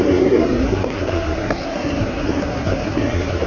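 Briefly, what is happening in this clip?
Wind rumbling on the camera microphone, a steady low outdoor noise.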